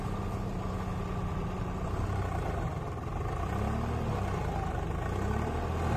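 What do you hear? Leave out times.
Swaraj 744 FE tractor's three-cylinder diesel engine running hard under heavy load as it pulls a loaded trailer stuck in mud.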